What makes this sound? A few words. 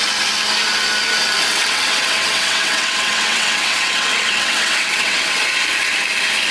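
band saw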